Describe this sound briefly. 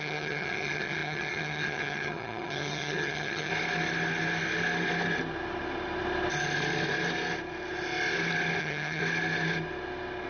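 Wood lathe spinning a beech table leg while a turning tool cuts into it: a harsh scraping of steel on wood over the lathe motor's steady hum.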